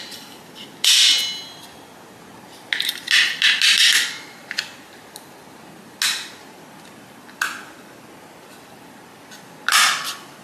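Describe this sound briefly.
Sharp, irregular plastic clicks and snaps as AAA batteries are removed from and pressed into the plastic battery compartment of a YoLink temperature/humidity sensor, and its battery cover is pressed back into place. About a dozen separate clicks, some in quick clusters.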